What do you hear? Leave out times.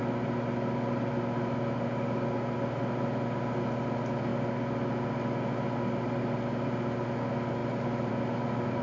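Rival microwave oven running: a steady, unchanging hum, with no pops or bangs.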